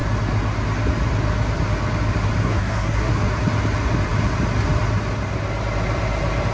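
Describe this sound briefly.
Steady engine drone of farm machinery heard from inside a grain truck's cab as a Case IH combine works alongside to unload corn into the truck.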